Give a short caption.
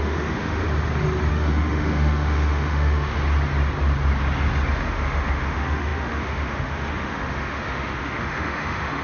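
Continuous engine and traffic rumble from motor vehicles.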